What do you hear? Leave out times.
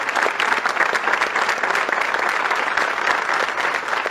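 A large crowd clapping.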